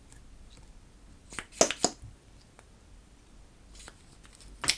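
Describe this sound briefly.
Sharp, scattered clicks and taps of plastic makeup tubes and caps being handled and opened.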